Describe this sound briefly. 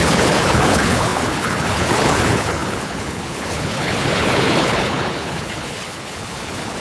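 Rain falling.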